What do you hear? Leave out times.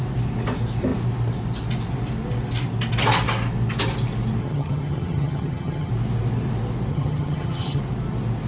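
Steady low hum of room tone, with a few brief rustles and clicks of clothing and sunglasses being handled.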